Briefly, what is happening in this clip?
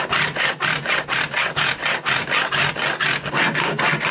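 A metal file clamped to a radiused sanding block, stroked back and forth over the frets of a guitar neck to level their tops.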